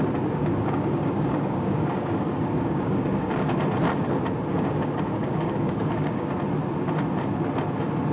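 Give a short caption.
Steady rumble of a car driving, heard from inside the cabin: engine and tyre noise with occasional light knocks.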